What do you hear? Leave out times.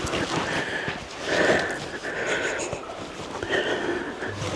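A hiker breathing hard in short, soft puffs while scrambling over rock.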